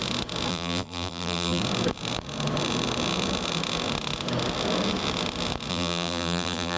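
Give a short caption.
MIG welding arc with 1.0 mm wire at 21 volts, crackling and hissing steadily as the bead is laid up a vertical joint.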